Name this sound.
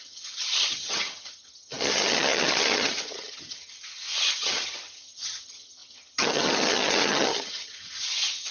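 packing peanuts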